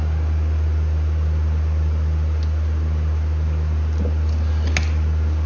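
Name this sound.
crimping tool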